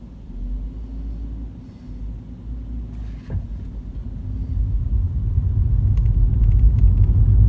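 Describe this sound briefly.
Road and tyre rumble heard inside a Tesla's cabin, with no engine note since the car is electric: quiet while stopped.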